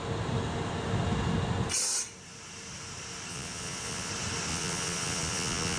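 Stationary EF64 electric locomotive running its onboard machinery with a low rumble, which cuts off about two seconds in with a short, sharp hiss of air. A steady hum with a high whine then slowly grows louder.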